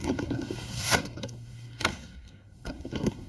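A printed cardboard band sliding off a glossy cardboard advent calendar box, with scraping, rustling and a few soft knocks as the box is handled and set down.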